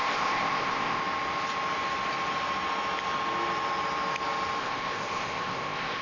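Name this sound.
machinery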